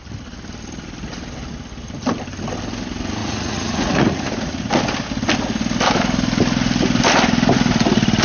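Small motorcycle's engine running at low speed, growing steadily louder as it approaches. Loose wooden bridge planks knock and clatter under its wheels, a dozen or so sharp knocks in the second half, as it rides over the rotten, broken deck.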